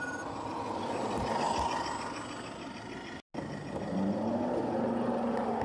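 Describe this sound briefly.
Large-scale model tram running along the layout's track: a steady mechanical whine.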